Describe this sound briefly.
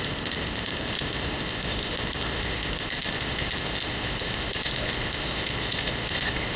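Campfire of stacked split wood crackling as it catches.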